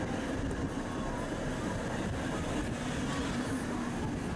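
A 1951 PCC electric streetcar rolling along its track, heard from inside the car: a steady rumble of wheels on the rails.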